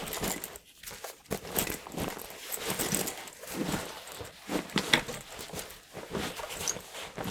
me pulling things out of a large backpack repeatedly to simulate removing some sort of item from a cloth container. recorded at my desk.